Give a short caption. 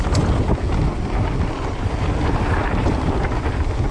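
Wind buffeting a camera microphone on a moving rider: a loud, continuous rumble with no breaks.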